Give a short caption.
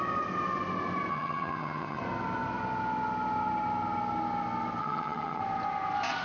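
Emergency-vehicle sirens on responding fire apparatus and police cars: a siren winding slowly down in pitch.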